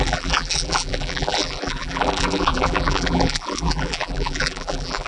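Irregular small clicks and taps of a metal lever and cable being handled and fitted into a bracket on a roller mower's handlebar.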